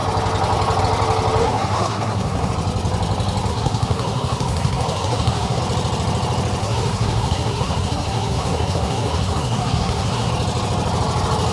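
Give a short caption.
A wooden river boat's engine running steadily under way.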